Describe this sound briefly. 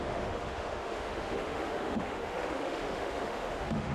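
River rapids rushing and churning around a canoe running whitewater, a steady noise of fast water with a few short, sharp knocks scattered through it.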